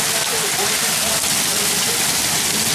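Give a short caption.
Heavy rain pouring down steadily, an even, unbroken hiss.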